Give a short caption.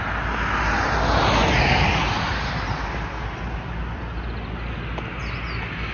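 Small birds chirping in quick repeated calls over a steady outdoor hum.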